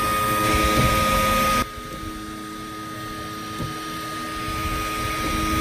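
Ultimaker 3 Extended 3D printer running: a steady hum and whine of its fans and motors with a few light clicks. About two seconds in the sound drops suddenly, then slowly builds back up.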